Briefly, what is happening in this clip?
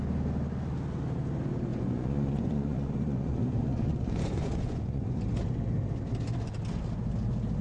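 Minibus engine running as the vehicle drives, heard from inside the passenger cabin as a steady low drone that rises and falls a little with speed. A few sharp knocks or rattles come through it.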